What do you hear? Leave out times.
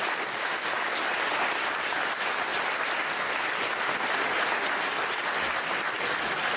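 Large audience applauding steadily in a big hall after a talk ends.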